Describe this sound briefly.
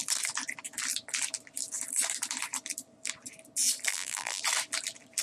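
A trading-card booster pack's foil wrapper crinkling and tearing as it is opened by hand: a dense run of irregular crackles, with a couple of short pauses.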